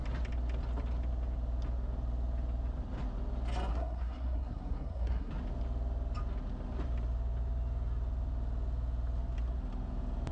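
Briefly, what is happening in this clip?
Engine of a digging machine running under load while it digs out fill to load a truck.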